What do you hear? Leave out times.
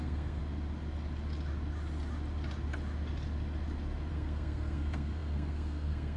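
A heavy diesel engine idling steadily with a deep drone. Short knocks and clatter scattered over it come from plastic crates and a pallet jack being handled.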